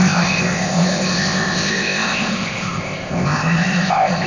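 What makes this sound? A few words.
RC car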